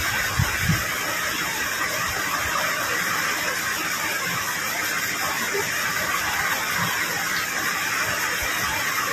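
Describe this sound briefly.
Steady background hiss of room noise.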